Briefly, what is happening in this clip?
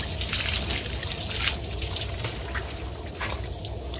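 Water poured from a plastic dipper splashing over a cow's head and onto wooden deck boards as it is rinsed and rubbed by hand.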